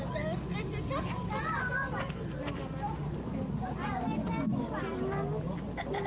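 Indistinct crowd chatter with children's high voices, over a steady low hum, and one brief thump a little before the end.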